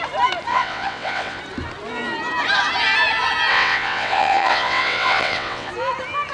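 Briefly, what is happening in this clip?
High women's voices calling and shouting to one another, several overlapping, during a field hockey game.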